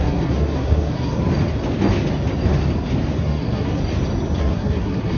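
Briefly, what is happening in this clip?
Tatra T6B5SU tram running, heard from inside the car, getting louder as it picks up speed. A rising whine comes early on, and knocks of the wheels over rail joints sound several times.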